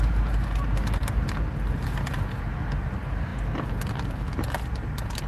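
Low engine and road rumble heard inside a car's cabin, with other cars passing in front and a few light clicks.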